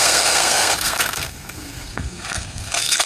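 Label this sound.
frying oil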